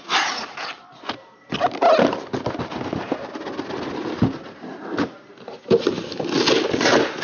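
Cardboard shipping case being handled, with shrink-wrapped boxes of trading cards scraping and sliding against the cardboard, in several rustling bursts with a few knocks as the boxes are set down.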